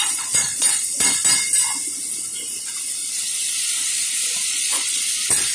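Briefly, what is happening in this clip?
Rice, bean sprouts and steak sizzling on a hibachi flat-top griddle while steel spatulas clack and scrape against the hot plate in quick strokes.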